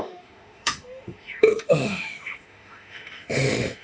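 A man burping and making short throat noises while eating: several brief sounds, the longest and roughest near the end.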